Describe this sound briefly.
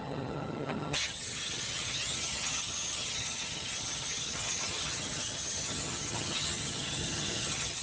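Desna-Polesye GS12 combine harvester running while harvesting wheat: a loud, steady machine noise of engine and threshing gear.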